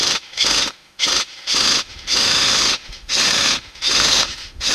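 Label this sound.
electric starter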